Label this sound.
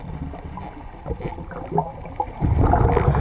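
underwater water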